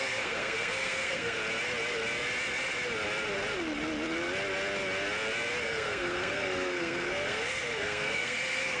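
Cross kart engine running hard around a dirt track, its pitch dropping and climbing again several times as the driver lifts off and accelerates through the corners, with a steady high whine above it.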